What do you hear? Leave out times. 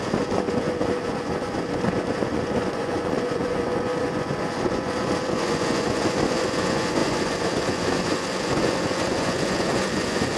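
Engine of a vehicle cruising at steady highway speed, holding an even note, over a constant rush of wind and road noise.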